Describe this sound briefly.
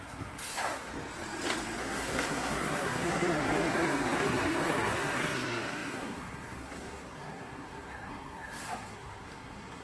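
Garbage truck running.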